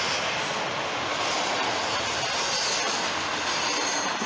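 CSX freight train of covered hopper cars rolling past close by: a loud, steady rush of steel wheels on the rails.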